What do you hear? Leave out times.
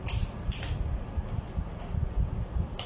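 Drinking from a small plastic water bottle.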